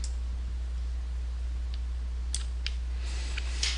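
A few faint computer mouse clicks, spaced irregularly, over a steady low hum.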